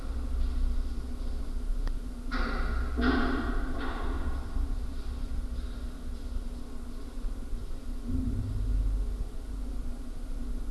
contact microphones on the iron wires supporting the construction of concert hall. low frequencies!